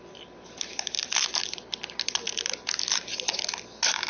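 Crinkly wrapper of a trading card pack being torn open and handled, a run of irregular sharp crackles starting about a second in, with a louder bout near the end.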